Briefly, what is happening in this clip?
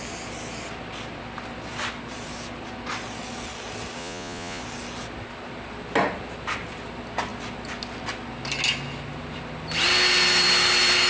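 Electric drill spinning a stone cylinder hone in a bore of a Jeep 4.0L inline-six cast-iron block.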